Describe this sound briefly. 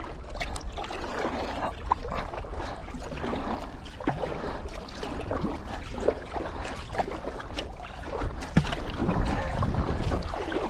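Water splashing and dripping from a double-bladed paddle as a surfski is paddled on calm lake water, with many small irregular splashes. A low wind rumble on the microphone runs underneath.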